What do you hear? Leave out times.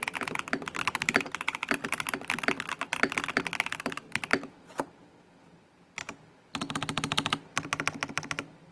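Fast typing on a Razer BlackWidow V4 75% mechanical keyboard with stock Razer Orange tactile switches, its case foamed and tape-modded.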